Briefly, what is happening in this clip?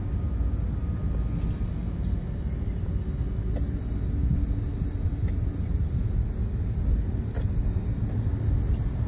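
Outdoor ambience under a stormy sky: a steady low rumble.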